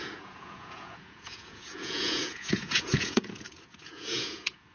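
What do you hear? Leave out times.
Firework dummies being handled and shifted about in a small room.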